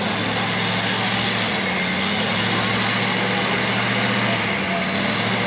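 Duramax turbo-diesel V8 in a GMC pickup held at steady revs against the brakes while hooked to a pulling sled, building boost before launching. Its note wavers slightly in pitch a couple of times.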